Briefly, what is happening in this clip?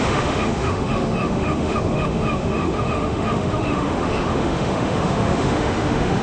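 Ocean surf: a steady wash of waves breaking on a beach.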